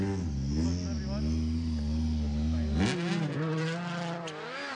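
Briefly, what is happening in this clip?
Hyundai i20 Coupe WRC rally car's 1.6-litre turbocharged four-cylinder engine running while the car stands still, revved up and down again and again.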